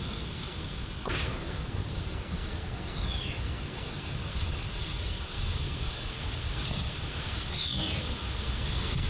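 Steady outdoor background noise with a bird giving two short descending whistled calls, about two and a half and seven and a half seconds in, and a single sharp click about a second in.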